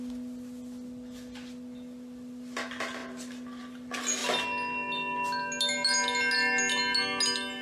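A crystal singing bowl rings a steady, pure low tone. After a couple of brief rustles, from about four and a half seconds in, a cascade of high chime tones rings out over it.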